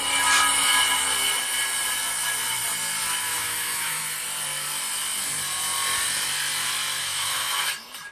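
Ridgid circular saw cutting through a rough-cut 2x6 board: a steady motor whine with the rasp of the blade in the wood, stopping abruptly near the end as the cut finishes.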